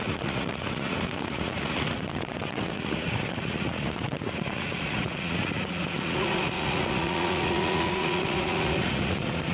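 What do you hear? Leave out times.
Wind rushing over the microphone of a Suzuki GSX-R 600 riding at road speed.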